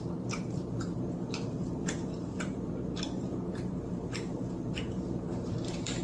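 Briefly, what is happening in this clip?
A person chewing and biting fried chicken eaten by hand, close to the microphone.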